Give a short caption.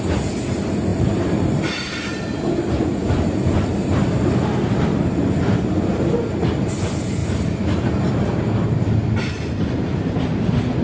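Loaded grain hopper wagons of a freight train rolling close past on a curve: a steady rumble of steel wheels on rail with a run of clicks over the rail joints.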